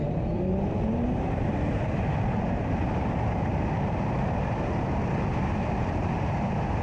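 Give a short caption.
Sport motorcycle engine accelerating up through the gears under heavy wind noise.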